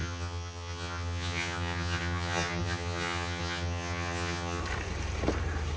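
2010 Land Rover LR4's engine running with a steady low drone while driving the trail, with scattered faint clicks and knocks over it.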